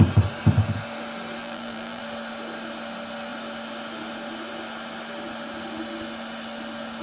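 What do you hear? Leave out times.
Electric heat gun running with a steady fan whirr and a low hum, while a bitumen sound-deadening mat is softened and pressed down by hand.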